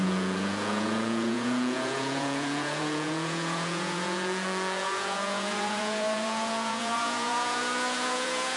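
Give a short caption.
Ferrari 458 Spider's naturally aspirated V8 through an Akrapovic exhaust, pulling on a chassis dyno.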